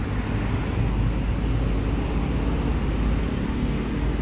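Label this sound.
traffic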